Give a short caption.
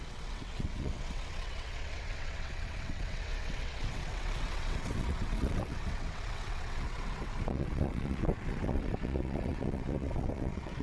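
MAN TGS 18.400 truck's six-cylinder diesel engine idling steadily, with wind buffeting the microphone.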